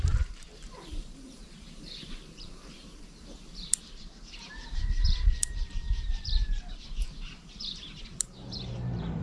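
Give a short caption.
Small birds chirping in short, repeated calls, with a couple of dull thumps.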